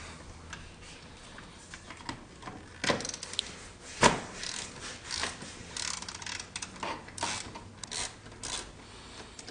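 Hand socket ratchet clicking in short runs as a seat-belt anchor bolt at the base of the seat is loosened, with two sharper metal knocks about three and a half and nearly four and a half seconds in.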